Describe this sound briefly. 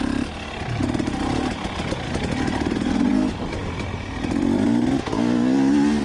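Dirt bike engine heard close up from the rider's own bike, revving up and down as it is ridden along a rough trail.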